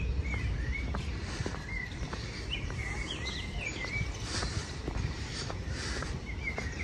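Small birds chirping in several short bursts over a steady low background noise.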